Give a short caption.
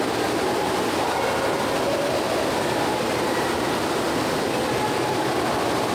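Steady rushing water noise of an indoor swimming pool, an even wash of moving and splashing water with no break.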